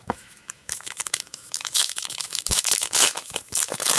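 Foil wrapper of a trading card pack being torn open and crinkled by hand: a quick run of crackles and rips starting about a second in.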